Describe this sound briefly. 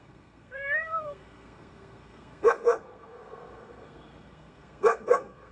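A cat meowing.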